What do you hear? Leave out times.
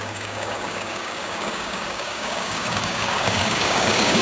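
Hornby OO-gauge model train, the Duchess of Montrose locomotive with fourteen coaches, running along the track.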